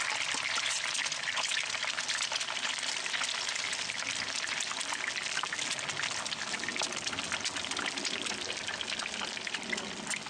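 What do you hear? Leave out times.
Eggs frying in hot oil in a wok: a steady sizzle thick with fine crackling spatter.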